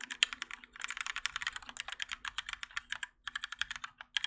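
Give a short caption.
Continuous typing on a Keychron K4 mechanical keyboard with Gateron Yellow linear switches and stock ABS keycaps: a dense run of key clacks with a few brief pauses.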